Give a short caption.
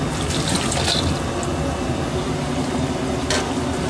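Liquid running or pouring in two spells.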